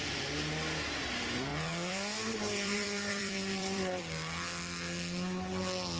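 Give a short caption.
Lada Niva's engine revving hard under load as it ploughs through a muddy water pit.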